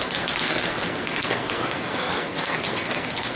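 A bite taken from a Jos Louis chocolate snack cake and chewed: faint, irregular crackly clicks as the flaky chocolate coating breaks up.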